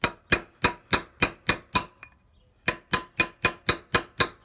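A hammer strikes an aluminium bearing driver, seating the steel outer wheel-bearing race into a 1971 VW Beetle front brake drum hub. Quick, ringing metallic taps come at about three a second in two runs, with a brief pause about two seconds in.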